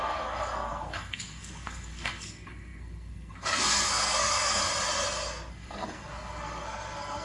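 Rushing, splashing water noise, with a sudden louder surge about three and a half seconds in that lasts about two seconds before falling back.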